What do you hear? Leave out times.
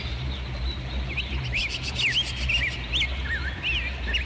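River water rushing over rocks, a steady low rush.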